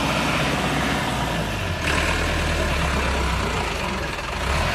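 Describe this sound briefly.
Massey Ferguson 385 tractor's four-cylinder diesel engine labouring under heavy load as it hauls a brick-laden trolley through deep sand, its revs rising and falling.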